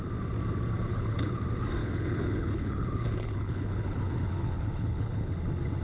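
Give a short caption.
Harley-Davidson V-twin motorcycle engine running at road speed, heard from on the bike.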